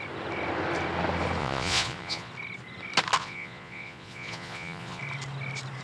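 Night-time ambience of crickets chirping steadily, about two short chirps a second. A couple of sharp knocks or steps come through around the middle.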